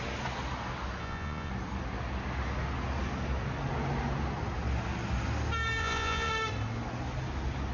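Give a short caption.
Road traffic passing steadily on a city boulevard.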